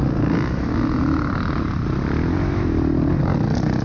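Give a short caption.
Motocross bike engine, heard from on the bike, revving up and falling back again and again as it is ridden hard around a dirt track.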